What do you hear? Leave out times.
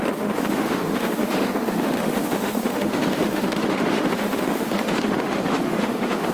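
Passenger train running at speed, heard from an open coach door: a steady rumble and clatter of wheels on the rails mixed with wind buffeting the microphone.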